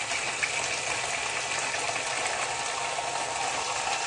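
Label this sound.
water fountain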